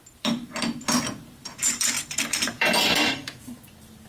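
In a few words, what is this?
hammer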